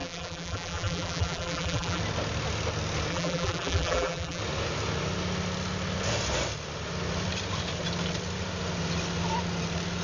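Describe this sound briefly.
Large Caterpillar crawler bulldozer's diesel engine running steadily as the machine climbs a rocky slope, with many small knocks and rattles from its steel tracks on the rock.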